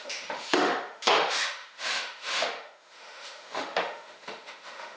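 A coped length of primed MDF base trim being pushed into place in an inside corner for a trial fit: a run of rubbing and scraping with short wooden knocks, the sharpest about a half to one seconds in.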